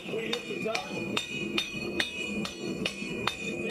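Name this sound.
hammer on anvil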